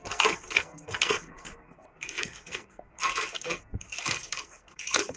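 Footsteps of a bull and its handler walking on dry dirt: irregular crunching, scuffing steps, several a second, with gaps.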